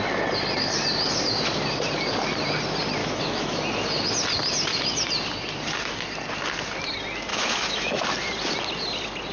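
Birds chirping in woodland over a steady background hiss, with footsteps swishing through long grass at an uneven pace from about four and a half seconds in.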